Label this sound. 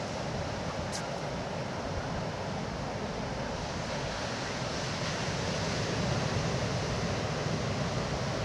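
surf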